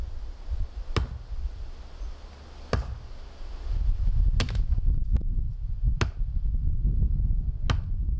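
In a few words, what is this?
tool strikes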